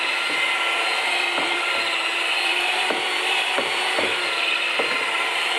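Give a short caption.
Electric hand mixer running with its dough hooks, kneading a stiff, sticky bread dough in a stainless-steel bowl: a steady motor whine with occasional knocks.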